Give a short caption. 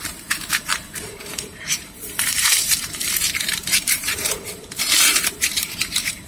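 Dry onion skin being peeled off with a kitchen knife: irregular crackling and tearing of the papery skin and scrapes of the blade.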